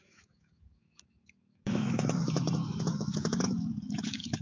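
Near quiet with a few faint ticks, then a small engine cuts in abruptly about two seconds in and runs loud and steady with a rapid low pulsing.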